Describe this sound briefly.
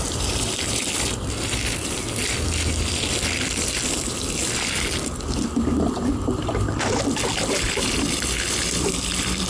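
Water sprinkling from a watering can's rose onto soil in fabric grow bags, a steady patter of falling drops.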